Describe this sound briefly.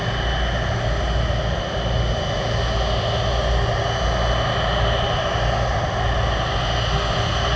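The Rolls-Royce Trent 772B turbofans of an Airbus A330-243 running at taxi power: a steady jet whine of several high tones over a rushing noise.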